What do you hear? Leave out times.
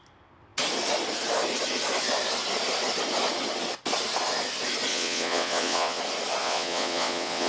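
Angle grinder with a wire wheel scrubbing rust off a cast iron faceplate, its motor whine dipping and wavering as it is pressed into the work. After a short pause, a compressed-air blow gun hisses steadily to blow off the dust, with one brief break.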